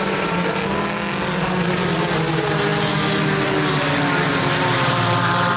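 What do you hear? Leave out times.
A pack of U-car class dirt-track race cars running laps, several engines rising and falling in pitch as they go round the oval.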